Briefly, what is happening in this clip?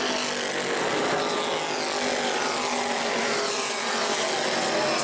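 Several E-Mod race car engines running around an asphalt oval, their pitch rising and falling again and again as cars pass and accelerate.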